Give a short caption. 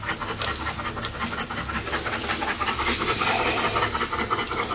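Belgian Malinois mother dog panting quickly and steadily, faint and rhythmic, while lying on straw and nursing her newborn puppies on the day she whelped.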